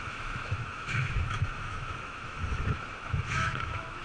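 Whitewater rushing and splashing close around a kayak as it is paddled, with irregular low thumps.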